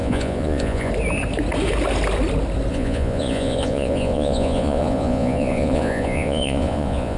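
Water sloshing and splashing as a hooked carp is played close to the bank and a landing net is put into the water, with a few sharp splashes a second or two in.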